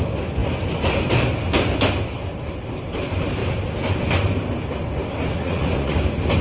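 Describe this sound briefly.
Passenger train running across a steel truss railway bridge, heard from a coach window: a steady rumble with many sharp clicks and rattles from the wheels.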